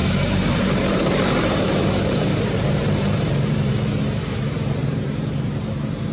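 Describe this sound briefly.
Steady outdoor rushing noise over a low, even hum.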